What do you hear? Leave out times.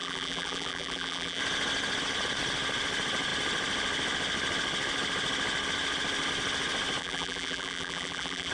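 Helicopter engine and rotors running steadily, heard from a camera mounted on the helicopter: a constant high whine over a steady hum.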